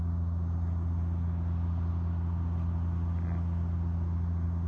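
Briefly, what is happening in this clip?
Cabin noise of a Porter Dash 8 Q400 turboprop airliner in flight: a steady deep propeller drone with a hiss of engine and airflow noise, unchanging throughout.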